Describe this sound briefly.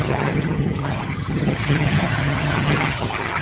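Wind buffeting a phone microphone: an uneven low rumble with steady noise above it.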